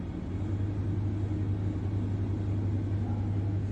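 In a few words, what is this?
hum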